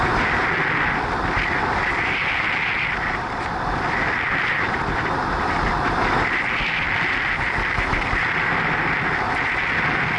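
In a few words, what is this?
wind noise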